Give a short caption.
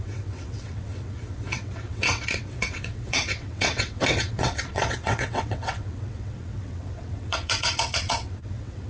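Sharp clicks or snips in a small room.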